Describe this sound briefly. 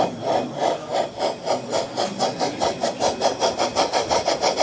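Sound module of a Gauge 1 model of the Prussian T 9.3 (class 91.3-18) tank locomotive, playing steam-engine chuffs through its loudspeaker.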